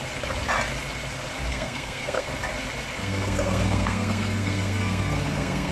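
Rice frying in a metal pan with a steady sizzle. A metal spoon scrapes and knocks against the pan a few times as the rice is stirred.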